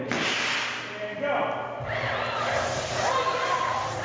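Confetti cannons firing: a sudden rushing blast of air that fades over about a second, followed by loud shouting and whooping voices.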